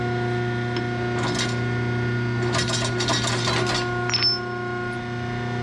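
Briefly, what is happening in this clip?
A hydraulic shop press's electric pump motor hums steadily while a rubber bushing is pressed in a truck torque rod, with clinks and knocks of steel parts on the press table.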